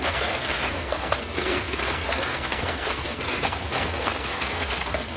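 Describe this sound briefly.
Recycling sorting-line machinery running, with a steady low hum under constant clattering and rattling of recyclables moving along the conveyor.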